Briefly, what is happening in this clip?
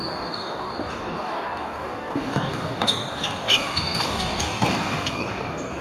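Table tennis rally.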